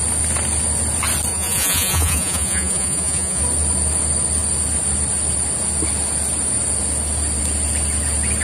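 Insects keeping up a steady high-pitched drone over a low, even rumble, with a few faint clicks and rustles.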